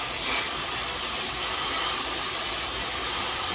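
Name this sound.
machine noise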